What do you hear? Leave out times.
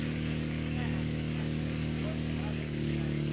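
Portable fire pump engine running hard at high revs.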